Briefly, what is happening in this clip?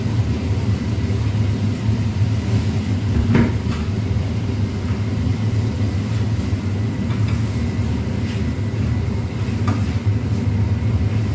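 Steady low rumble of a kitchen range-hood extractor fan running over the cooktop, with a few faint clicks and knocks of cookware scattered through it.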